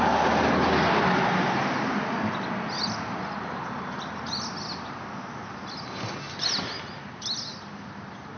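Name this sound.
metal parts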